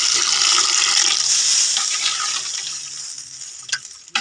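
Water being poured in a steady stream into a pot of thick masala, adding water for a gravy; the pour is loud at first and fades away over the last couple of seconds, with a couple of brief clicks near the end.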